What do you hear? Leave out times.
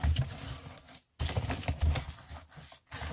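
A cardboard parcel being unpacked by hand: box flaps and packing tape tearing, cardboard and plastic wrapping rustling and crinkling, and knocks as the box is handled.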